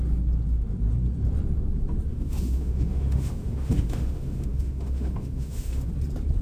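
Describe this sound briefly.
Off-road 4x4 engine running in low gear as the vehicle crawls up a rough, overgrown track, with frequent knocks and rattles from the bumps.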